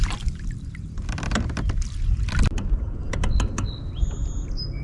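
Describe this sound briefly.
Water splashing and sloshing as a hooked fish thrashes at the surface and is scooped into a landing net, over wind rumbling on the microphone.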